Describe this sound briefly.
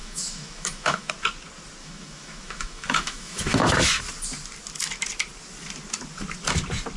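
Scattered light clicks and rattles from a Supmix 62 cc chainsaw's guide bar and chain as they are handled and adjusted on the saw.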